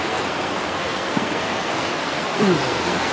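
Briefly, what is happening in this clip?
Steady rushing hiss of outdoor ambience in a wooded clearing.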